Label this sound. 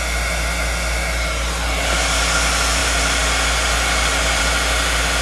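hot-air blower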